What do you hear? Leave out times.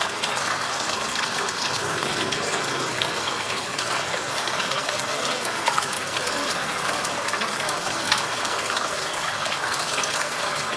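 A steady rushing noise like running water.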